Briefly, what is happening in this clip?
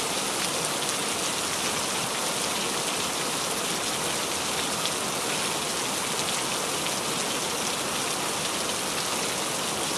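Steady heavy rain falling on ground and foliage, a dense even hiss with fine scattered drop patter.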